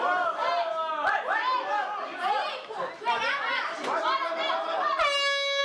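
Ringside spectators shouting and cheering over one another at a Muay Thai bout. About five seconds in, a steady air-horn blast cuts in and holds past the end.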